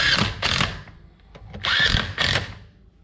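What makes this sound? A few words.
power tool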